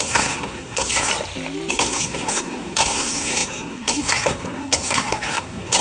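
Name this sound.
stirring food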